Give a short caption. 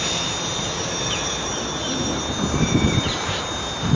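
Gaui 330 XS quadcopter's electric motors and propellers whining steadily in flight, slowly fading as it climbs away. There are a few low thumps of wind on the microphone.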